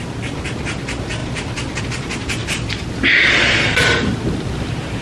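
Scissors snipping repeatedly through a thick ponytail, a run of small crisp cuts about five a second. About two and a half seconds in comes a short breathy exhale, then a single sharp click.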